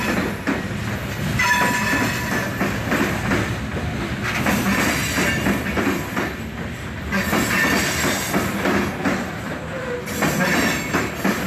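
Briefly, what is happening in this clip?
Loaded covered hopper cars of a freight train rolling past, steel wheels clattering over the rails and squealing briefly on the curve.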